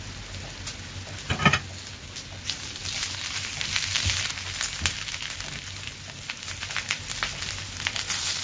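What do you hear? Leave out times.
Potato, carrot and green-pepper pieces frying in oil in a pan: a dense sizzle full of crackles.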